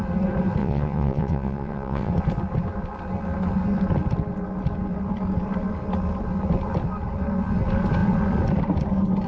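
Mountain bike riding on a rocky dirt trail: a steady rumble of tyres and wind on the microphone, with many small clicks and rattles from the bike.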